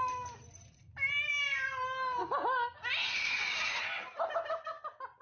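House cat meowing loudly: two long, drawn-out meows falling slightly in pitch, then a quick wavering cry and harsher, raspier yowls from about three seconds in.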